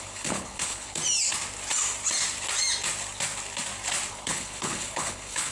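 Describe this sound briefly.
Heavy knife chopping fish heads wrapped in a plastic bag on a thick wooden chopping block.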